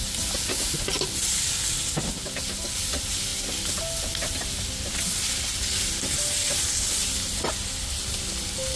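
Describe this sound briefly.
Whole pomfret, salmon pieces and zucchini slices sizzling on a hot gas grill grate, a steady hiss.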